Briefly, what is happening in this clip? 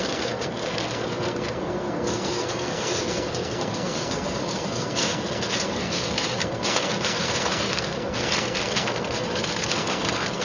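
Aluminium foil crinkling and crackling as hands crumple and press it around a thin metal flight tube, in quick irregular bursts, over a faint steady hum.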